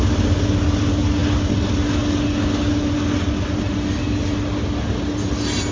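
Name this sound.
freight train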